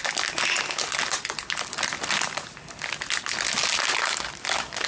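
Clear plastic packaging bag crinkling and crackling as hands pull and twist at it, trying to tear it open without scissors. The crackles come thick and irregular, easing off briefly about halfway through.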